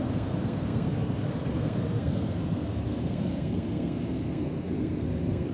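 Swollen, muddy floodwater rushing over a low rocky waterfall and through rapids: a steady, even rush of water.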